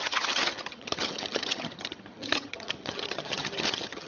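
Thin clear plastic bag crinkling and rustling in the hands as it is opened, in irregular crackles.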